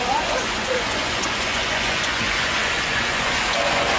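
Steady rain falling, an even hiss, with a few faint light taps.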